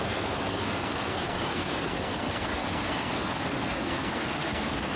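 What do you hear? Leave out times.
Waterfall pouring over rock ledges into a shallow pool: a steady rush of falling and splashing water.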